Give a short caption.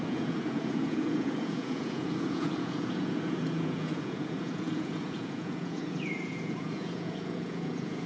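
Steady low outdoor rumble.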